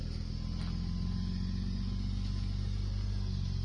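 Jeep engine running steadily under throttle, a low drone that picks up right at the start and holds.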